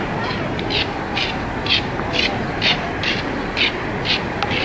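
A bird calling over and over in short, evenly spaced calls, about two a second, with a single sharp click near the end.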